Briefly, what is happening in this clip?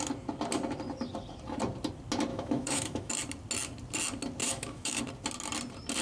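3/8-inch socket ratchet clicking in quick runs as fasteners on the furnace blower motor mount are loosened, with metal handling sounds.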